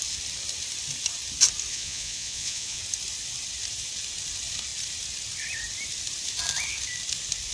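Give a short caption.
Meat skewers in a wire grilling basket sizzling over embers: a steady soft hiss with a few sharp pops scattered through it.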